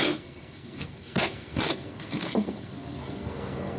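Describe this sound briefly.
A steel plastering trowel scraping and tapping on wet sand-and-cement mortar. It comes in short, irregular strokes with brief pauses between them.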